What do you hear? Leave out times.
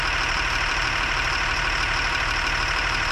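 The Mercedes-Benz diesel engine of a 2007 Thomas HDX school bus being cold-started.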